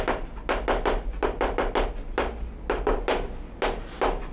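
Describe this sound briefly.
Writing on a board.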